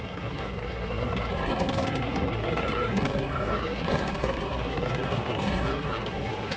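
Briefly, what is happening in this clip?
John Deere 27D compact excavator running on its diesel engine, with its travel alarm beeping at an even pace while it tracks.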